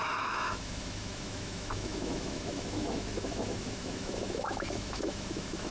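A short breath blown hard through a plastic tube, lasting under a second, then faint gurgling as the air forces water out of a submerged soft-drink bottle so that it rises.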